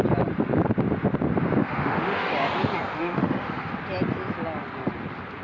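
Road noise from a car driving with its window open, with wind buffeting the microphone. A swell of louder rushing noise comes about halfway through.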